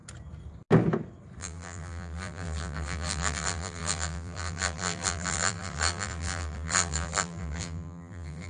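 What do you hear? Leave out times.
Ratchet wrench clicking in quick runs of strokes, turning a spark plug socket, with scattered single tool clicks and a knock in between.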